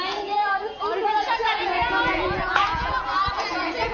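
Several voices talking over one another, with a few low thumps on the microphone between about two and three and a half seconds in.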